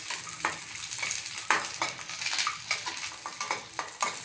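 Raisins and almonds frying in ghee in a kadai, sizzling, while a metal spatula stirs them and scrapes and clinks against the pan in irregular strokes.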